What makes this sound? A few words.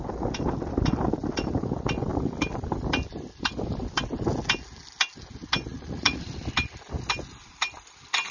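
rain gun sprinkler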